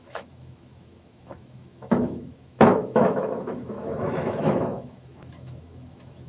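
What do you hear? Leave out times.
Gator Grabber leaf grabbers scooping dry leaves and dropping them into a wheelbarrow: uneven rustling and crunching of leaves with knocks of the scoops.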